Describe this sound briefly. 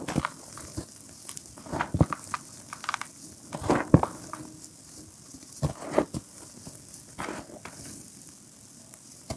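Hands squeezing and crumbling dry lumps of re-formed gym chalk: crisp, crunchy crumbling in irregular bursts, with short quieter pauses between handfuls.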